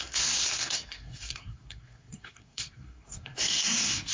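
Felt-tip marker drawn along a ruler on pattern paper, with the paper rustling: two short scratchy strokes, one near the start and one near the end, and a single light tick between them.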